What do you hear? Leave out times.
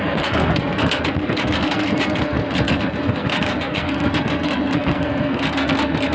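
Inside a moving diesel passenger bus at speed: a steady engine drone and hum over road and wind rumble, with small rattles and clicks from the bus body.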